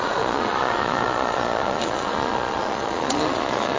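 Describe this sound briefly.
Steady background hum of a large hall, with faint distant voices and a few light clicks.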